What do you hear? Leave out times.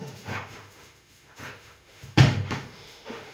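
A large dog playing rough with a ball on a hard floor: a few short whines and barks, and four dull thumps spread through the play.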